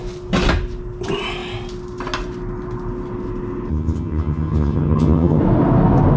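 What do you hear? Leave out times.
Steel being handled and positioned in a homemade hydraulic press brake: scattered knocks and metal clanks over a steady hum.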